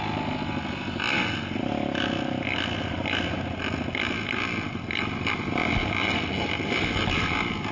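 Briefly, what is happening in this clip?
Dirt bike engine running under load as the bike laps a dirt track, revving up and down, heard from a camera mounted on the bike.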